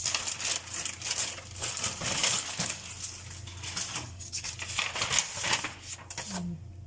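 Plastic packaging crinkling and a paper sheet rustling as they are handled and pulled out of a cardboard box, in irregular scrunches.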